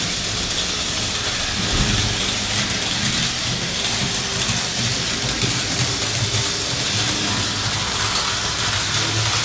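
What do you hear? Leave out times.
Märklin 3021 H0-scale V 200 diesel locomotive model running on the layout just after repair: a steady whir of its electric motor and wheels rumbling on metal track, with a low hum.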